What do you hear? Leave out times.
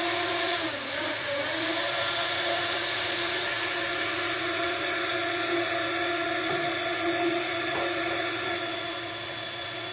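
Cordless drill boring holes in a lawn mower's engine cover.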